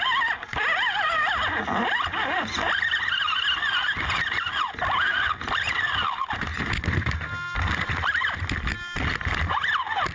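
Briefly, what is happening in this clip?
Axial AX10 RC rock crawler's electric motor and drivetrain whining, the pitch rising and falling as the throttle changes. Knocks and scrapes of the chassis and tyres on rock come through now and then, with a couple of louder hits.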